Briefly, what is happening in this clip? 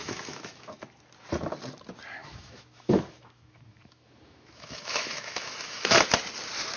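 Plastic bag wrapping crinkling and styrofoam packing blocks being handled, with a few sharp knocks as the blocks are lifted off and set down.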